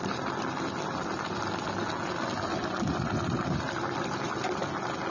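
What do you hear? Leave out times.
Pot of beef om stew simmering, with steady bubbling and a few faint clicks.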